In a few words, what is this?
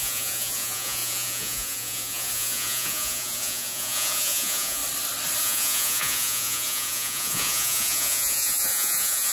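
frying food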